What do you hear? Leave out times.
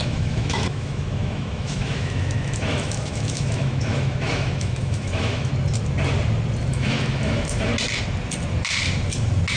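Metal kitchen clatter: a stainless steel pressure cooker's lid and pot clinking and knocking, with many scattered short clicks over a low steady hum.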